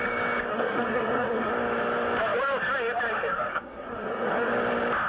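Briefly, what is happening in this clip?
FDNY two-way radio traffic: tinny, narrow-band voices in back-to-back transmissions, each cut off abruptly between messages.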